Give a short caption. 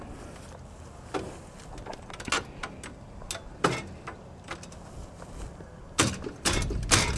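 Knocks and clicks of a paramotor's quick-takedown cage tube sections being worked and seated together by hand.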